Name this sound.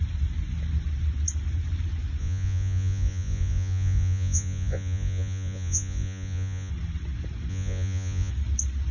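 songbird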